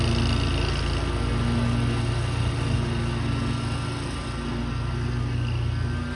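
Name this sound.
lawn mower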